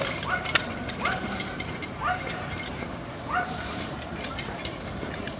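A bird repeating a short call that rises and then holds one pitch, about once a second, with steady outdoor background noise.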